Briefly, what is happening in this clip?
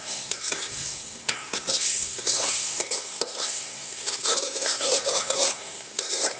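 A flat spatula stirring and scraping a masala of onions and ground spices frying in a black iron kadai: a steady sizzle under short, repeated scraping strokes against the pan.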